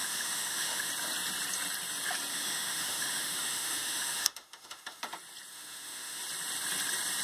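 Steady rushing noise that drops away abruptly a little before four and a half seconds in, with a few clicks, then slowly builds back up.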